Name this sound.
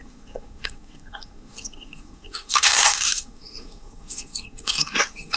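eating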